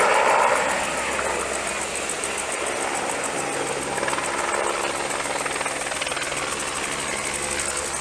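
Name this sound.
helicopter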